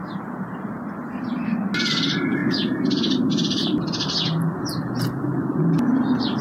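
Small birds chirping: a quick run of repeated chirps about one and a half seconds in, then a few thin, high whistled notes near the end, over a faint, steady low hum.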